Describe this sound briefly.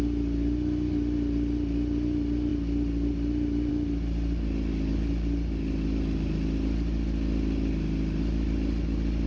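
A 1994 Honda CBR900RR's warmed-up inline-four engine idling steadily.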